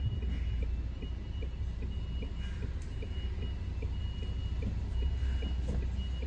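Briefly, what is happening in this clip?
Articulated lorry's diesel engine running low and steady while reversing slowly.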